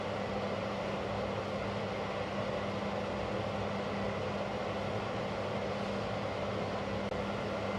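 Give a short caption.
Steady background noise: an even hiss with a low hum under it, unchanging throughout.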